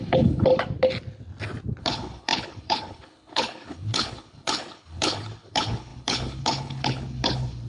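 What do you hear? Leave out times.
Rubber mallet knocking a concrete high curb stone down into its damp concrete bedding.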